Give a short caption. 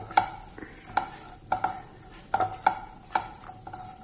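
Silicone spatula stirring cashew nuts in ghee in a nonstick frying pan, frying them.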